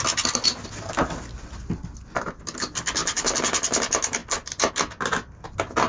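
Hands handling a plastic motorcycle rear fender housing over a cloth towel: quick rubbing and scraping strokes of plastic against cloth and skin. They ease off about a second in, pick up again, and cut off suddenly near the end.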